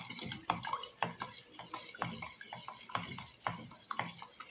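Wooden spoon stirring water in a plastic measuring jug, with light clicks of the spoon against the jug's sides a few times a second. A steady, high-pitched pulsing trill runs underneath.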